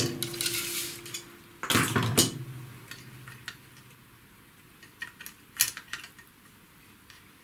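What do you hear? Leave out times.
A small screwdriver turning out screws on a circuit board, with many quick metal clicks and ticks.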